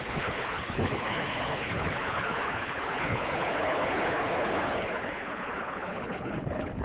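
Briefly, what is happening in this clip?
A crashed Suzuki sport motorcycle sliding on its side along the road at speed: a loud rushing scrape mixed with wind on the microphone.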